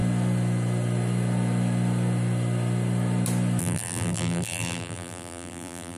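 Steady hum of an industrial sewing machine's motor left running. Near the end come a few sharp scissor snips as loose thread ends are trimmed, and the hum dies away about four and a half seconds in.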